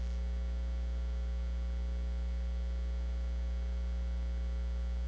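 Steady electrical mains hum in the sound system, unchanging. A man says one word right at the end.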